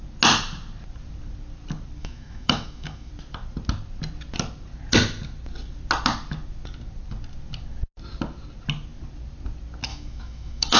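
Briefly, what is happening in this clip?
LEGO bricks being pressed and snapped together by hand, each join a sharp plastic click.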